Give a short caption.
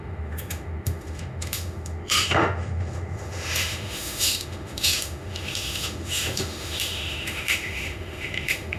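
Metal Cricut weeding hook picking at cut vinyl on its paper backing, making scattered light clicks and taps.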